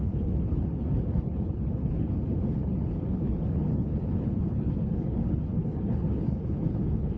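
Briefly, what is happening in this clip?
Steady low rumble of a jet airliner's engines and rushing air heard inside the cabin during the climb after takeoff.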